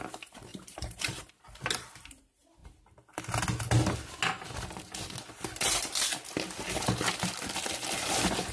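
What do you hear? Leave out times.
Cardboard box and padded paper mailer being torn open and handled, with plastic bubble-wrap packaging crinkling: irregular crackles and rips.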